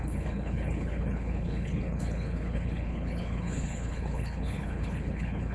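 Steady low hum of room background noise, unchanging throughout, with nothing else standing out.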